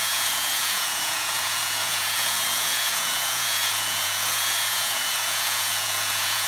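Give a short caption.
Small Poulan electric chainsaw cutting into a dead oak trunk.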